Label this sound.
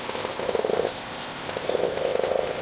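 frog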